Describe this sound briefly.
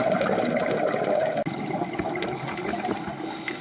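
A scuba diver's regulator breathing heard underwater.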